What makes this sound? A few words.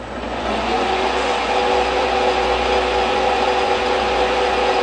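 lathe drilling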